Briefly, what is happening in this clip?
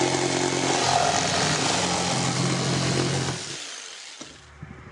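Electric jigsaw cutting through an OSB sheet, running steadily in two long stretches with a short break and a few clicks between them.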